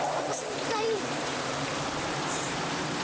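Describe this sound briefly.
Heavy rain pouring down as a steady, dense hiss.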